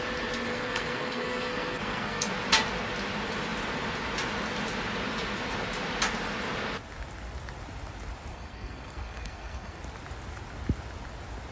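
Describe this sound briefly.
Wood-burning stove fire crackling, with a few sharp pops from the burning logs over a steady hiss.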